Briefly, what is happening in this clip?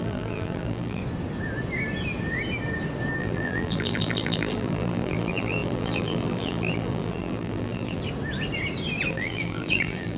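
Tropical lakeside ambience: a steady, high-pitched insect drone under birds chirping and trilling on and off.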